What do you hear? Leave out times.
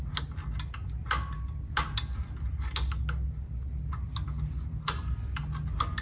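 Irregular small metallic clicks and ticks of a screwdriver turning the parking-brake adjuster gear through the access hole in a 2007 Toyota 4Runner's rear brake rotor, tightening the parking-brake shoes inside the drum. A low steady hum sits underneath.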